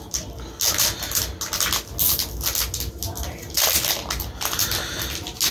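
Foil trading-card booster pack wrapper crinkling in irregular bursts as it is worked open by hand, loudest about three and a half seconds in.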